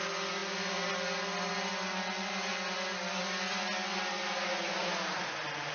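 DJI Mavic Pro quadcopter's motors and propellers buzzing loudly in a low hover, with a thin high whine over the buzz. The pitch drops a little near the end as the drone settles onto the floor.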